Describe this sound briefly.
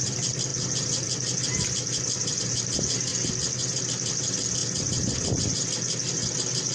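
A steady low machine hum, with a few short knocks and scrapes of plastic forks and a paper food box being handled while eating.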